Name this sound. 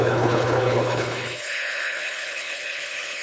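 lathe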